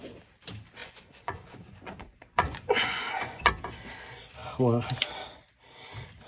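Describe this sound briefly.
Open-end wrench working a brake line fitting on a disc brake caliper: irregular metallic clicks and taps as the wrench is fitted and pulled, with scraping and rubbing in between.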